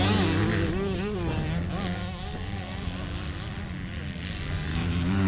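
Two-stroke 125 cc motocross bikes revving hard as they race past, the engine pitch rising and falling with throttle and gear changes. The sound fades through the middle, and another bike's engine grows louder near the end.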